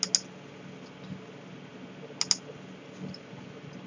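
Two computer mouse double-clicks, about two seconds apart, over a faint steady hum.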